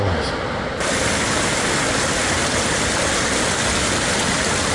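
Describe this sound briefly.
Rushing water of a small mountain stream and little waterfalls spilling over rocks: a steady rush that changes in loudness and tone several times.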